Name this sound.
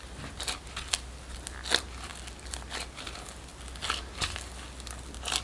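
dough kneading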